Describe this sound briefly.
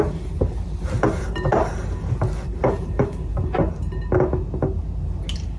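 Hands rubbing and tossing crumbled flatbread with flaxseed in a glass bowl.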